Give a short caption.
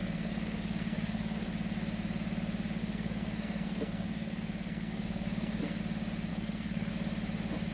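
Circular sawmill running between cuts, its big blade spinning free and its power unit giving a loud, steady drone.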